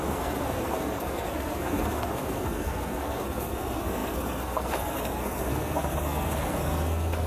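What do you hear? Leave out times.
A 1956 four-door car's engine running at low road speed, heard from inside the car with tyre and wind noise.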